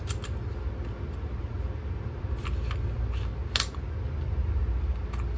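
Light clicks and ticks of small metal hand tools being handled, with one sharper click about three and a half seconds in, over a steady low hum.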